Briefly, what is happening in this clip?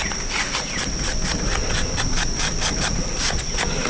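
A rag wetted with WD-40 scrubbing the bare aluminium mating surface of a supercharger in quick back-and-forth rubbing strokes, cleaning it before it is joined without a separate gasket.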